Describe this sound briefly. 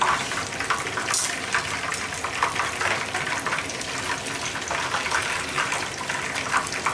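Battered shrimp tempura deep-frying in hot oil in a frying pan: a steady crackling sizzle of bubbling oil, full of tiny pops.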